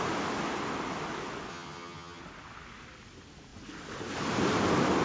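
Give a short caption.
Sea waves washing in on the rocky shore.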